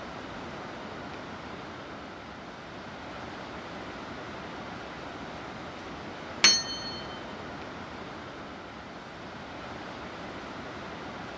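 Steady rush of water over the Trappstegsforsen's wide stepped cascades. About six and a half seconds in, a single bright bell-like ding rings briefly, a subscribe-button chime.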